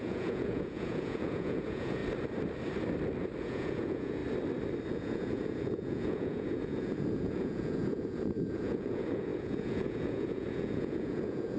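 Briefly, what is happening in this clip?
Onboard sound of a twin-engine RC airplane in flight: a loud steady drone of the motors mixed with wind rushing over the nose-mounted camera. A faint whine shifts slowly in pitch as the throttle changes.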